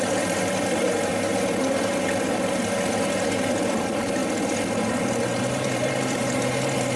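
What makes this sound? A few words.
car engine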